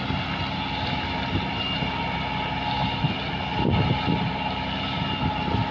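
Steady engine-like drone holding several tones, with a few low thumps, the loudest about three and a half seconds in.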